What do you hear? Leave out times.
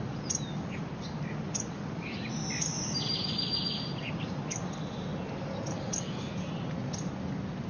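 High chirps and sharp clicks in a repeating loop.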